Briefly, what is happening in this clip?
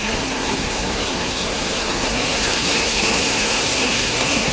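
N-scale model container freight train running on its track loop, a steady rolling hum of small wheels and motor.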